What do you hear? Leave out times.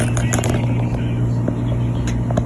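Scissor tip scraping and ticking against the plastic shrink-wrap of a boxed AirPods case as the seal is cut, in faint scattered scrapes over a steady low hum.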